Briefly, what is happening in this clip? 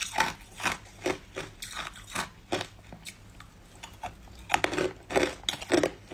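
Hard ice cubes bitten and crunched between the teeth: a run of sharp, rapid crunches, with three louder bouts of biting and quieter chewing between.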